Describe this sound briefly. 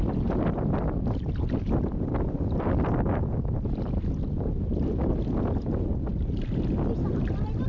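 Strong wind buffeting the microphone in a steady low rumble over shallow seawater sloshing around wading legs.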